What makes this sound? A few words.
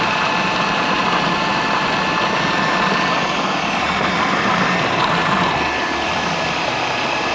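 food processor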